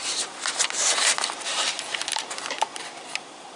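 Handling noises: irregular rustling and light clicks, scattered over about three and a half seconds, then quiet room tone.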